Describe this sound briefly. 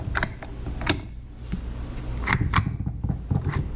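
Hand tools clicking and clanking on metal in irregular strokes while a starter motor is being swapped, over a steady low hum.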